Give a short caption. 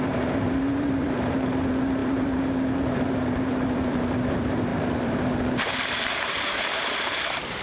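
Airborne FPV glider's onboard audio: rushing air noise with a steady hum while gliding in to land.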